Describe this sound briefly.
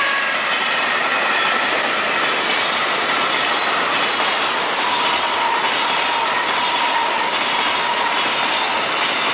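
A container freight train hauled by a JR Freight EF210 electric locomotive passes at speed.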